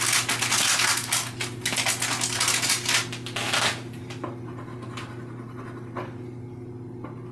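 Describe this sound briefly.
Oil pastel scratching across a toned painting panel: scattered light taps and short strokes.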